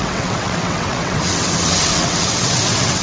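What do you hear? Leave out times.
CapSnap automatic 5-gallon bottle washer running: a steady machine hum under a constant wash of noise.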